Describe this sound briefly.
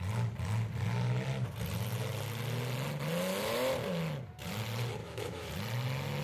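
Engines of several compact demolition-derby cars revving up and down, their notes overlapping and rising and falling again and again as the cars push against one another in the mud.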